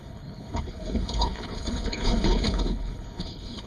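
Sunfish sailboat under way: water splashing along the hull with wind rumbling on the microphone. From about one to three seconds in it grows louder and busier, with several sharp knocks, as the boat comes about.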